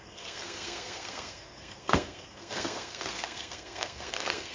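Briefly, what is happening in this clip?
Plastic bags and grocery packets crinkling and rustling as they are handled.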